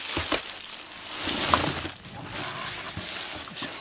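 Clear plastic wrapping crinkling and rustling as it is handled and pulled over a corrugated-cardboard cat scratcher, with a few short knocks near the start and a louder rustle about one and a half seconds in.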